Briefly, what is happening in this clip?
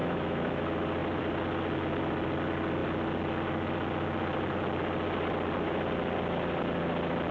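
Loaded Peterbilt log truck's diesel engine running through loud exhaust pipes on a steep downhill grade, a steady drone whose pitch shifts slightly a few times.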